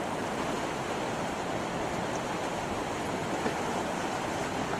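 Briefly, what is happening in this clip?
The Klutina River's current rushing steadily past the bank.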